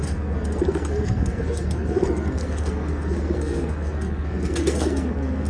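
Domestic pigeons cooing over and over, with a steady low rumble underneath.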